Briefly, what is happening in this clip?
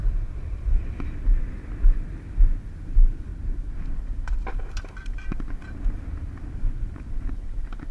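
Wind buffeting the camera microphone in irregular low thumps.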